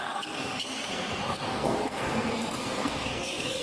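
Badminton rally: rackets striking the shuttlecock several times in quick exchanges, with players' footsteps on the court.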